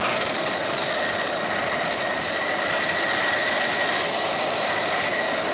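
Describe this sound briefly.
Homemade gas-turbine jet engine built from a truck turbocharger, running steadily: a high whine over a jet roar.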